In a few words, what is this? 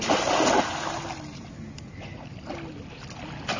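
water splash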